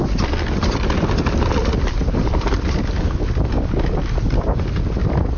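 Mountain bike riding fast down a dirt singletrack: wind buffeting the microphone over a steady low rumble of tyres on dirt, with many quick clicks and rattles from the bike over roots and bumps.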